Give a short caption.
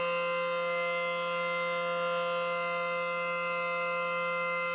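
ACA Screamer S-10 electromechanical civil defense siren sounding its one-minute steady alert: a loud, unwavering chord of several pitches held without rising or falling.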